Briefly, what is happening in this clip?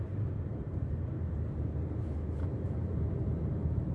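A car travelling along the road, heard as a steady low rumble of engine and tyres, with the engine note drifting up and down a little now and then.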